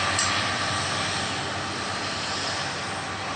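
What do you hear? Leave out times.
A KAI multiple-unit train running away along the track, its rolling noise slowly fading.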